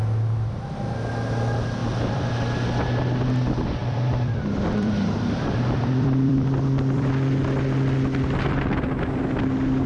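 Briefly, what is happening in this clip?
Bass boat's outboard motor running at speed.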